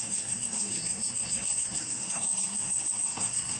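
Night insects, crickets by their sound, trilling high and steady in a fast pulse of about six or seven beats a second.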